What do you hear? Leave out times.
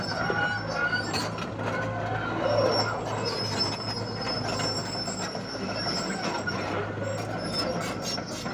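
Caterpillar 320GC hydraulic excavator running and working, its engine humming steadily under high, thin whining tones, with frequent short metallic knocks and rattles.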